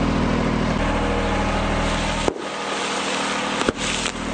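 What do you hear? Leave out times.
Road roller's diesel engine running steadily as its steel drum rolls over bags of chocolate cereal.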